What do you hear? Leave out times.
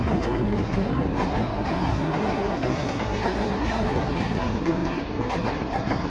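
Freight train cars rolling past at close range, steel wheels on the rails making a loud, steady noise throughout.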